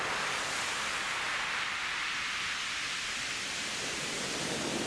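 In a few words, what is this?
sea surf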